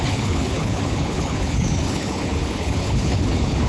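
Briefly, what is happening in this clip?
Heavy diesel construction machinery running steadily: the low, even drone of excavator and dump-truck engines working.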